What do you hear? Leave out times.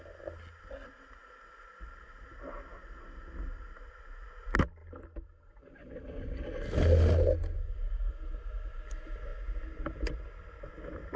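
Water sloshing and gurgling around someone wading or fishing in a river, over a steady droning tone.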